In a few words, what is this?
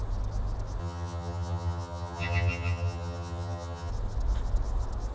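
bird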